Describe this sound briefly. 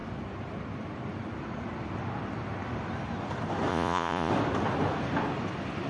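Background traffic noise.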